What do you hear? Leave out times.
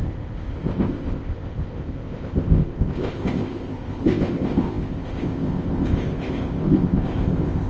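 Running noise inside the motor car of a JR E217 series electric train: the hum of its Mitsubishi IGBT inverter and MT68 traction motors under the rumble of steel wheels on rail.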